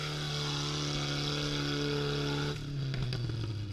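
A UAZ 4x4's engine running hard under load as it churns through deep mud, holding a steady note. Near the end the note drops, and a few sharp knocks follow.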